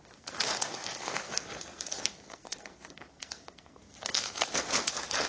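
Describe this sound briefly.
Plastic parts bag crinkling as it is handled, in irregular spells of rustling with short pauses between them.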